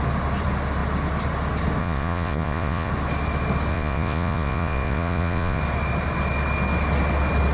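Steady low rumble of a city bus's engine, heard from inside the passenger cabin. From about halfway a thin high whine and hiss join in, and they cut off near the end.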